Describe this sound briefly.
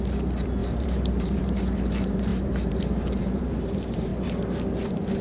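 Spinning reel being cranked to retrieve a metal casting spoon.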